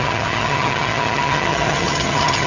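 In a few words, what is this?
freight train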